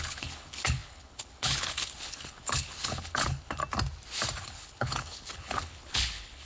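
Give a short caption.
Survival knife being worked by hand to make a saw: a run of sharp clicks and clinks.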